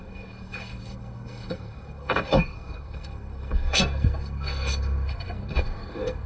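Knocks and clatters of hands and tools being handled on a laminate floor inside a van. One sharp knock comes about two and a half seconds in and another about four seconds in, over a low steady hum.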